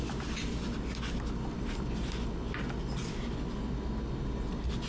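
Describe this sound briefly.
Scattered small plastic clicks and rustling as an airsoft battery's plug is connected and the battery and wires are pushed into the rifle's buffer tube.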